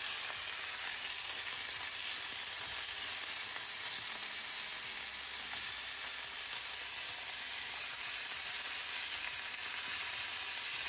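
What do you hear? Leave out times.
Pork chops sizzling as they fry in hot oil in a nonstick frying pan, a steady sizzle throughout. A few sharp knocks break in.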